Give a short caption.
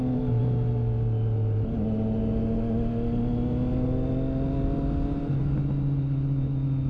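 Motorcycle engine running at road speed, its pitch rising and falling several times as the revs change.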